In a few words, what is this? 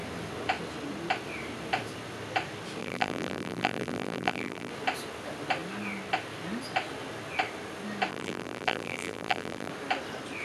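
turn signal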